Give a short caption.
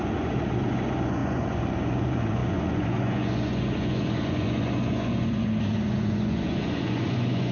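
Mitsubishi 4DR5 four-cylinder diesel engine running steadily at speed in an open flatboat, with water rushing along the hull.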